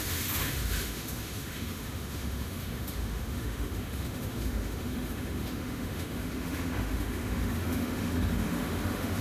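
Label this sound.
aquarium filter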